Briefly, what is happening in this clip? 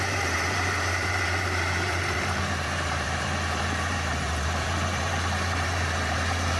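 Komatsu D31P bulldozer's diesel engine running steadily with a deep hum, its note swelling slightly now and then.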